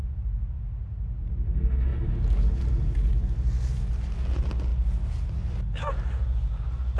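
Deep, sustained drone of a horror film score, swelling in and holding steady, with a higher hiss joining about one and a half seconds in. Two short sliding sounds near the end.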